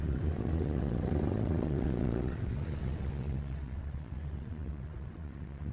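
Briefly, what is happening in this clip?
A group of cruiser motorcycles riding past in city traffic, their engines giving a deep, steady rumble.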